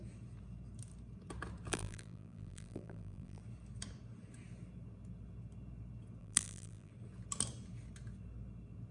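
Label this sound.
power drill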